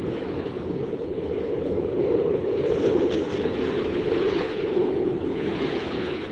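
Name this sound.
wind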